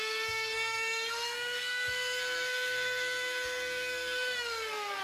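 Electric router's motor whining at high speed, then switched off about four seconds in, its pitch falling steadily as the bit spins down.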